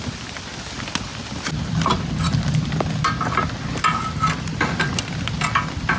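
Wood fire crackling and hissing inside a small metal wood stove while metal tongs poke and scrape in the firebox, with sharp clicks and a few short metallic clinks, most of them in the second half.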